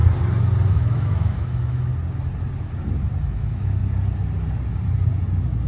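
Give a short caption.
Street traffic.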